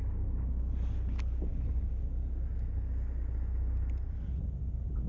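Steady low rumble of the fishing boat's engine running, with a couple of faint clicks.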